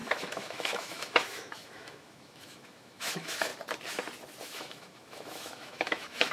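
Paper and craft supplies being rummaged through by hand: rustling and shuffling with scattered light taps, in three bursts with short pauses between.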